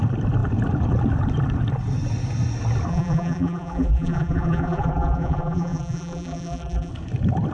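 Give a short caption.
Scuba breathing heard underwater.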